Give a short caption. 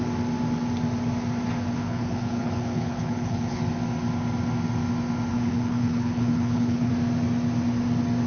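Reef aquarium equipment (pump and filtration) running: a steady low electrical hum with a light hiss.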